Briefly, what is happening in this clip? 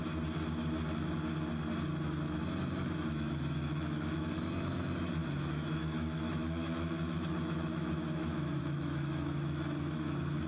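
TBS Discovery quadcopter's brushless motors and propellers buzzing steadily in flight, heard from the onboard camera, with the uploader noting one propeller is damaged.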